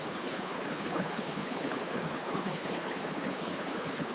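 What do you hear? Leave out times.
Fast, swollen trout stream rushing over rocks in white-water rapids: a steady, loud rush of water.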